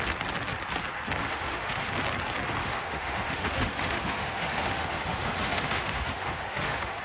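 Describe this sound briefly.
Diesel-hauled passenger train running, heard from an open carriage window.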